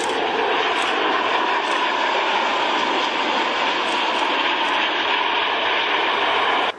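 Loud, steady jet engine noise from an Icelandair Boeing 757-200's Rolls-Royce RB211 turbofans as the airliner touches down and rolls out along the runway. The noise cuts off abruptly near the end.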